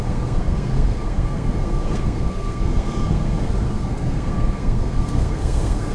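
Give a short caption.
Airbus A350 cabin noise in flight: a steady low rushing roar of engines and airflow, with a thin steady high tone held throughout and a few faint clicks.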